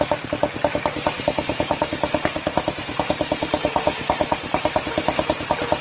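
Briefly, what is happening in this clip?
Engine of a truck-mounted circular sawmill running steadily with a fast, even knock and a steady high whine, while a beam of albasia wood is ripped on the saw.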